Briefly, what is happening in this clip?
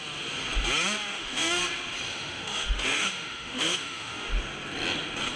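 Yamaha YZ125 two-stroke single-cylinder motocross engine under race riding, its pitch repeatedly climbing as the throttle is opened and dropping as it is rolled off between turns, with occasional short low thumps.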